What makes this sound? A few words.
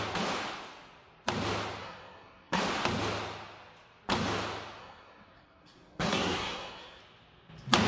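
pistol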